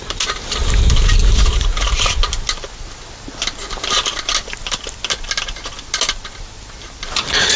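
Small clicks and taps of a plastic RC car chassis and parts being handled while a screw is worked with a screwdriver, with a louder low rumble about a second in and a cluster of clicks near the end.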